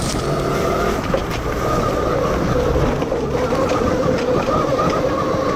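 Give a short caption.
Electric dirt bike's 12 kW MG160A motor whining steadily as it rides, two high tones that waver slightly in pitch with speed, over a low rumble.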